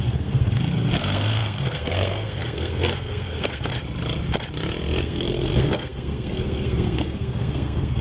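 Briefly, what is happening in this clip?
A trials motorcycle engine running and revving up and down as it climbs a rocky section.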